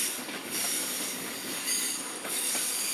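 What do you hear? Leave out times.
SBB electric passenger trains rolling slowly through the station tracks, with a steady rumble and high-pitched wheel squeal from the curves and points.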